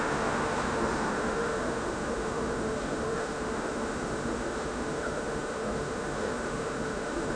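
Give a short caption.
Steady, loud buzzing hum of outdoor street ambience.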